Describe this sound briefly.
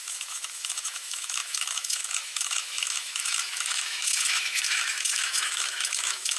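Hand deburring tool scraping the edge of a freshly drilled hole in a metal part.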